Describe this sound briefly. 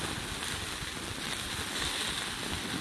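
Garden hose spraying water onto a smouldering coil of burnt power cable and hot ashes.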